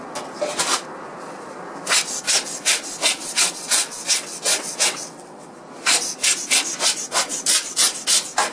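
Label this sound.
rotary tool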